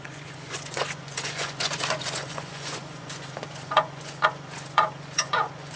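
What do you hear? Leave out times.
Breaker bar being forced against a seized front axle nut.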